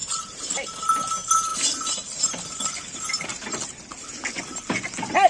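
Heavily loaded Ongole bullock cart moving along a dirt track: hooves and the rattle of the wooden cart, with a short rising-then-falling call about five seconds in.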